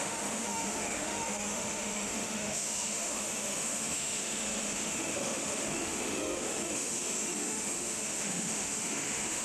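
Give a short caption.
Steady, loud machinery noise in a machine shop: an even whirring hum with a strong high hiss.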